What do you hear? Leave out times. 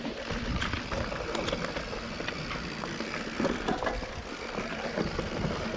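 Mountain bike riding down a dirt forest singletrack.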